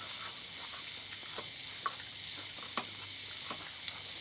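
Steady high-pitched insect chorus with a few small scattered clicks and taps.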